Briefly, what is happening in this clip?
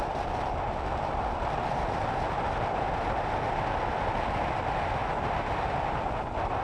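Steady, loud wind noise on the microphone of a 2010 Honda CBF600 motorcycle under way, with the engine and road noise running underneath.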